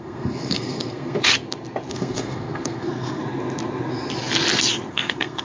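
A cat knocking a plastic bottle cap off a wooden tabletop: a sharp click about one and a half seconds in, among a few lighter taps, with short bursts of light rustling and clicking later on.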